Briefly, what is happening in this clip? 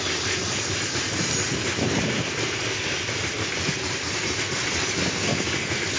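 Heavy freight train of open gondola wagons rolling past close by: a steady, loud rumble and rattle of wagon wheels running on the rails.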